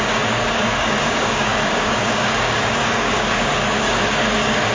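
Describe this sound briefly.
Steady in-flight cockpit noise of a jet fighter: engine and airflow rush heard from inside the cockpit.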